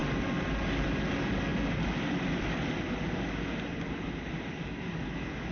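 Motorcycle on the move: a steady rush of engine, wind and road noise.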